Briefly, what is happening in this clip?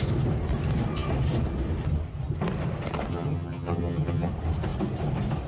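Pedal boat being pedalled: a steady low rumble from the pedal and paddle drive, with scattered clunks and clicks from the mechanism and the plastic hull.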